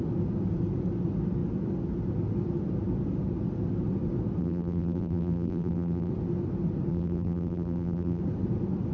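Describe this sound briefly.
Steady cabin drone of a Boeing 737-900 airliner in flight: its CFM56 jet engines and the rush of air over the fuselage, a low, even roar with a steady hum under it.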